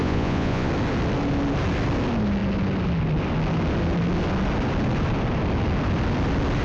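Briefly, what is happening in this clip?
Heavy wind rush on the microphone of an onboard camera just behind a spinning propeller.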